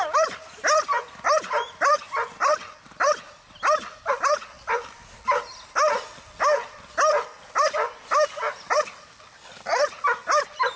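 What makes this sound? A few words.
dog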